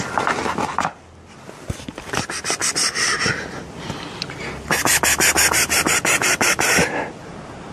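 Rapid raspy scratching in three bursts, each a quick run of strokes at about seven a second, with two sharper knocks about a second in.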